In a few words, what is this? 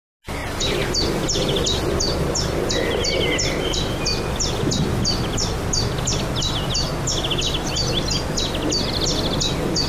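bird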